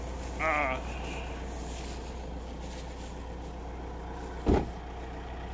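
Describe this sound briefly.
Vehicle engine idling with a steady low hum.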